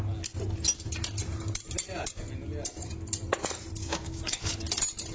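Repeated metallic clinks and clanks as tongs handle small metal pieces against a steel casting mould. Underneath runs a steady low hum.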